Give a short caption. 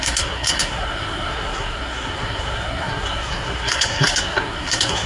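Spring hand gripper squeezed in quick repetitions.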